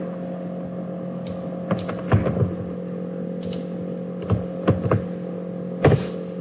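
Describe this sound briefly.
Irregular clicks and taps from a computer keyboard and mouse: a dozen or so short clicks, some in quick clusters.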